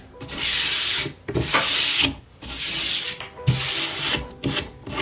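A bare palm rubbing water-diluted gel stain into sanded bare wood, in about five rubbing strokes of up to a second each.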